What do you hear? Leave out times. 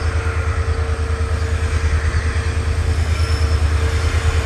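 Diesel locomotives of a freight train running with a heavy, steady low rumble.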